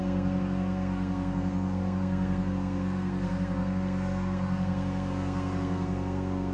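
Wolff & Associés pipe organ holding a dense cluster of sustained low tones that beat against each other in a fast, even pulse. Amplified percussion instruments vibrate in sympathy with the organ tones.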